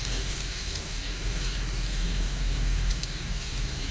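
Spinach and gram-flour fritters (palak bhaji) frying in hot oil as more batter is dropped in by hand, a soft sizzle with scattered small crackles. A steady low hum sits underneath and is the loudest part.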